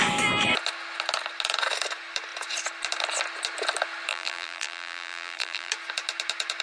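Metal spoon stirring thick brownie batter in a ceramic mug, clinking and scraping against the mug's sides in quick runs of taps.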